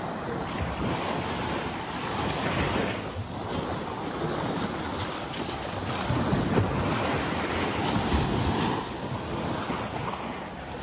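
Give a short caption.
Surf breaking on a beach.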